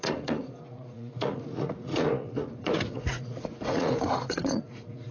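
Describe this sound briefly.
Adjustable wrench clinking and scraping against the brass flare nut of a copper propane line as the nut is loosened from the furnace's gas inlet.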